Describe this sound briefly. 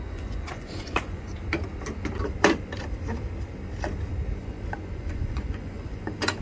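Irregular plastic clicks and taps as a right-hand Mazda front bumper bracket is handled and pushed into place against the car's body, over a steady low rumble.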